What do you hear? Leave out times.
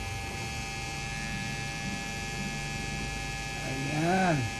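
Pen-style rotary tattoo machine running with a steady electric buzzing hum as the needle works ink into skin.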